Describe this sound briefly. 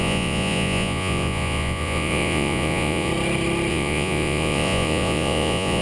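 KTM 950 Adventure's V-twin engine running at road speed, its note shifting up and down a few times with the throttle. Under it is a steady rush of wind and tyres on gravel.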